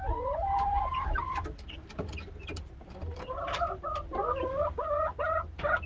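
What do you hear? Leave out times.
Five-week-old chicks, mostly Leghorns, calling in bursts of short chirps and cheeps, many sliding up or down in pitch, with pauses between the bursts. A steady low rumble and scattered light clicks sit underneath.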